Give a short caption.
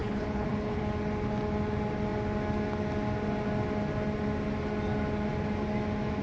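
Ship's machinery drone: a steady hum holding several constant tones over a rushing noise bed, unchanging throughout.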